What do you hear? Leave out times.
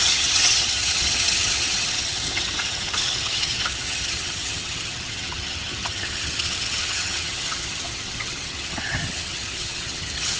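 Bacon sizzling as it fries in a pan: a steady hiss with scattered small pops, slowly dying down.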